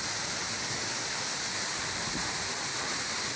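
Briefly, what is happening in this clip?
Galaboda waterfall pouring onto rock, a steady close rushing of falling water.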